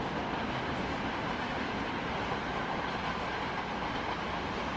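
Freight train's wagons rolling away on the rails: the steady running noise of the wheels on the track.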